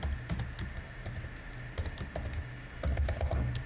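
Computer keyboard typing: quiet, irregular key clicks as a short word is typed.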